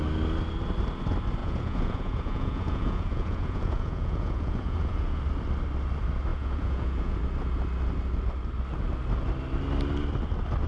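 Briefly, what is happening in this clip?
Motorcycle engine running under way, its pitch rising several times as the rider accelerates out of bends, over a steady rush of wind noise.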